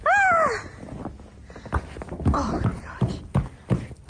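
A single loud animal call that rises then falls, then, from about two seconds in, boot footsteps at about three steps a second.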